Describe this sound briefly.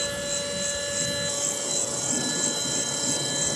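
Automatic electric air pump running steadily, a motor whine with a buzzy edge, inflating the Coody inflatable gear.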